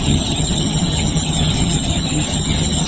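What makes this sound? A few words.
insects and birds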